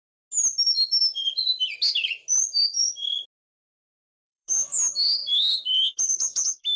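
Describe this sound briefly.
Male brown-chested jungle flycatcher singing.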